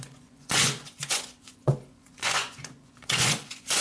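A deck of cards being shuffled by hand: a string of short papery bursts, about one a second, with one sharper snap about two seconds in.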